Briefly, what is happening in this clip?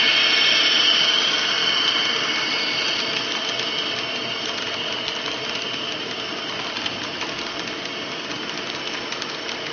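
HO-scale model Conrail Dash 8-40CW diesel with an MRC sound decoder.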